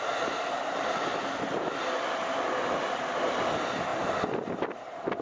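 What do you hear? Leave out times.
Electric commuter trains (JR E233-series, Keihin-Tohoku Line) passing over a level crossing, one after another in opposite directions, with wheels clattering over the rail joints and some wheel squeal, under the steady ringing of the crossing's warning bell.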